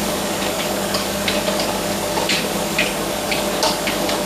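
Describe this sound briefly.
A model tram locomotive on a Halling motor bogie running slowly with a train of small model wagons. A steady electric-motor hum runs under irregular light clicks of the wheels over rail joints and pointwork.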